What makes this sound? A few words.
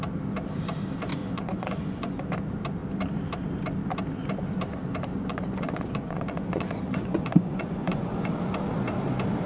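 car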